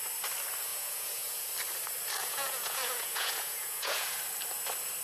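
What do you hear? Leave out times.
Forest insects making a steady, high-pitched drone, broken by a few short clicks and rustles.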